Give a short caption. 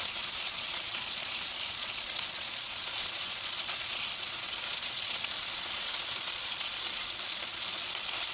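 Sirloin steak frying in butter in a cast-iron skillet: a steady, high sizzling hiss.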